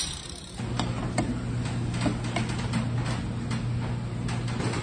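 Glass soda bottles clinking together as they are set down, followed by a steady low hum with a run of light, uneven clicks.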